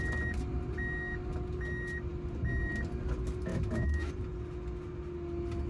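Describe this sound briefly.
Prinoth Bison snowcat's diesel engine running steadily under load, heard from inside the cab as it pushes snow with its blade.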